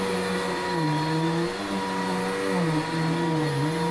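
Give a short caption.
Upright vacuum cleaner running on carpet: a steady whine, with a lower hum that dips in pitch now and then.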